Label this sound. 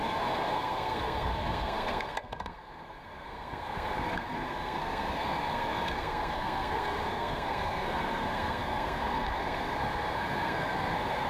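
river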